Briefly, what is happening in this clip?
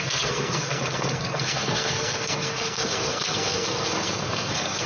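Pitchfork working loose hay on a barn floor.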